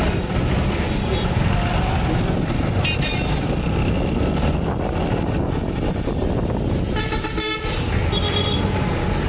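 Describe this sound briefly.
Busy road traffic: a steady low rumble of vehicles, with horns honking.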